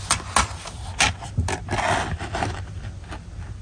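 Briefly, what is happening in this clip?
Plastic DVD case and packaging being handled.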